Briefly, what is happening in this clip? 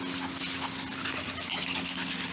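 Six-week-old Norwegian Buhund puppies playing in grass: many small irregular rustles and scratchy clicks as they scramble about. A faint steady low hum runs underneath.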